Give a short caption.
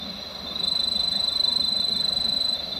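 Crickets trilling at night.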